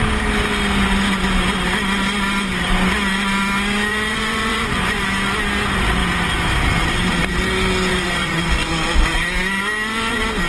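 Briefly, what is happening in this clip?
Tony Kart KZ125 shifter kart's 125cc single-cylinder two-stroke engine at racing speed, heard onboard, its high-pitched note climbing and dropping again and again as the driver accelerates out of and brakes into the corners.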